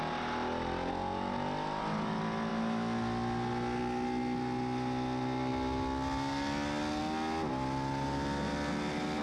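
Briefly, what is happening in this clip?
Ducati 959 Panigale's Superquadro L-twin engine being revved.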